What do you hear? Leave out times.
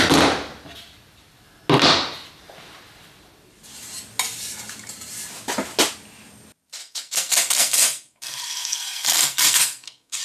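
Cordless drill driving pocket-hole screws into wood in several short runs.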